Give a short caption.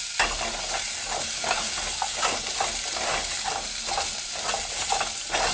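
Vegetables stir-frying in a hot pan: a continuous sizzle, with frequent irregular clicks and scrapes as the food is stirred and tossed in the pan.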